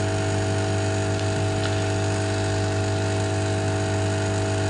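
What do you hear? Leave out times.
Steady electrical mains hum.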